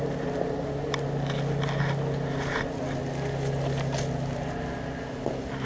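Footsteps crunching and clicking on a debris-strewn concrete floor, a few sharp ticks scattered through, over a steady low engine-like hum from an unseen motor.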